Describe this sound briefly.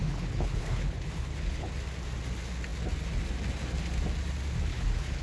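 Heavy rain pelting a moving minivan, heard from inside the cabin: a steady wash of rain with scattered drop hits on the windshield, over a constant low rumble from the road and wet tyres.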